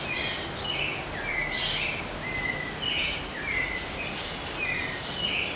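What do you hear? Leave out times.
A dawn chorus of several songbirds: many short high chirps and quick falling whistles overlapping without a break, over a faint steady hiss.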